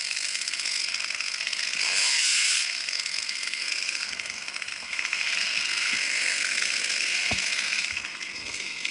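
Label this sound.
chainsaw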